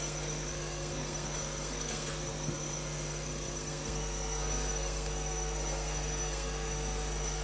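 Steady electrical mains hum with a faint high-pitched whine above it. The hum grows slightly louder about four seconds in, and there are a couple of faint ticks before that.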